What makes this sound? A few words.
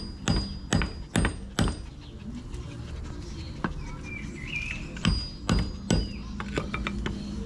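hammer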